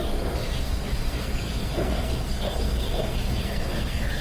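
Cow being hand-milked into a metal pail: soft, irregular squirts of milk, with faint bird chirps and a sharp knock near the end.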